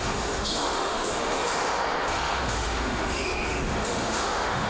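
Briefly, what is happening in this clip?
Squash rally: the ball struck by rackets and smacking off the walls, with several short high squeaks of shoes on the wooden court floor, over a steady hiss.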